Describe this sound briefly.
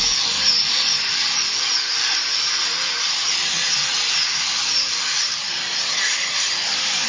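Electric angle grinder with a sanding disc running against the hardwood of a bed frame, sanding it smooth: a steady, continuous grinding hiss with no pauses.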